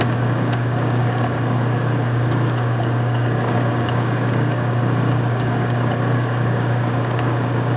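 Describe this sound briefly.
Small benchtop metal lathe running steadily at constant speed while a letter D twist drill in the tailstock chuck bores a hole in the spinning part: an even motor hum.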